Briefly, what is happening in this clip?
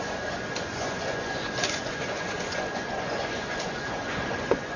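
Steady hum of a large playing hall with a faint constant high tone, broken by four or five sharp taps spread through it: chess pieces set down and chess clock buttons pressed in a blitz game.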